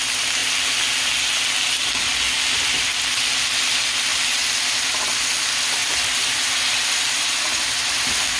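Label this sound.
frying vegetables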